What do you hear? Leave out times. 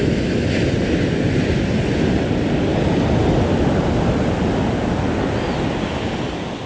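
Ocean surf breaking and washing up a sandy beach, rising and falling in swells.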